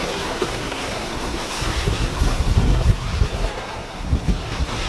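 Wind buffeting a camera microphone held out of a moving vehicle's window, in uneven low gusts that grow heavier about halfway through, over the noise of tyres on a wet gravel road.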